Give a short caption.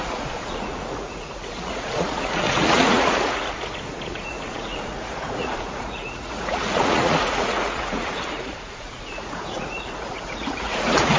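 Sea waves breaking and washing up a beach.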